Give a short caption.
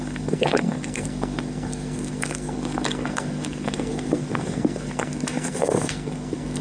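Close-up mouth sounds of a person eating chocolate-cream layer cake.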